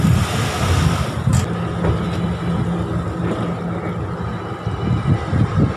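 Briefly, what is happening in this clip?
Maruti Suzuki Alto's small petrol engine running at low speed as the car creeps onto the steel deck of a ro-ro car ferry.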